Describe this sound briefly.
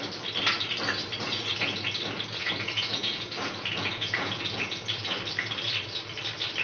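Skewered chicken kababs shallow-frying in hot oil in an aluminium pan.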